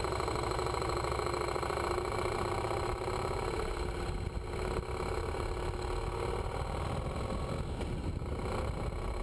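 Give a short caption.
Yamaha motorcycle engine running steadily as the bike rides along, heard through a mounted action camera with a constant low rush of wind and road noise.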